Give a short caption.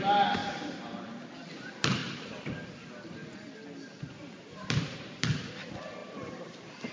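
A basketball bounced on a hardwood gym floor.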